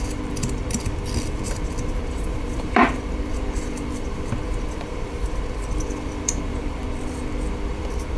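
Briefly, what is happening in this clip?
Whittling knife slicing thin shavings from a basswood figure: a run of small, quick scratching cuts and clicks.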